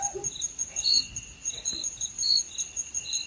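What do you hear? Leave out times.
Crickets and other night insects calling: a steady high trill with repeated regular chirps over it, faint.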